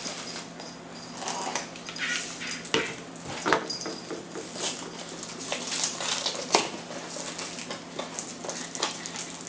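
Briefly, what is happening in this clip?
Small cardboard blind boxes being torn and pried open by hand: irregular crinkles, rips and taps of cardboard and packaging.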